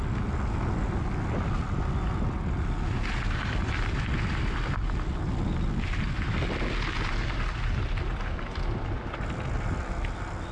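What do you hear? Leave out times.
Wind rushing over the microphone of a moving mountain bike, mixed with the hum of its knobby tyres rolling on asphalt.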